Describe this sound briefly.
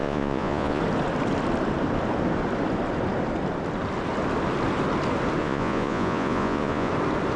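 Fast river current rushing steadily over rocks and riffles: a continuous wash of water noise.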